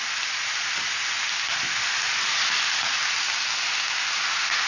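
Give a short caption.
Cubed pork belly sizzling steadily as it sears in a hot, oil-free wok, rendering out its own fat.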